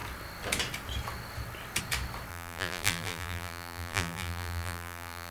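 Computer keyboard keys clicking as numbers are typed: irregular single keystrokes, some in quick pairs, about a dozen in all.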